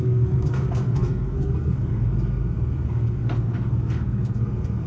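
Airbus A330 cabin noise while taxiing: the jet engines at idle give a steady low rumble heard from inside the cabin, with a few faint clicks and rattles scattered through it.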